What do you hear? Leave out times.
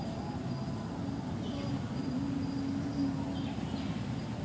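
Outdoor ambience: a steady low rumble under a thin, continuous high insect drone.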